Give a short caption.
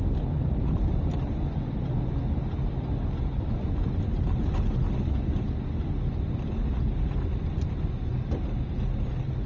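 Car driving along a narrow country road, heard from inside the cabin: a steady low rumble of tyres and engine, with occasional faint ticks.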